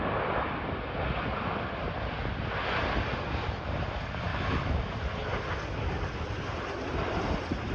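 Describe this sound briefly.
Twin rear-mounted turbofan engines (Rolls-Royce AE 3007) of an Embraer 145 regional jet on final approach, a steady jet roar that swells slightly as it nears.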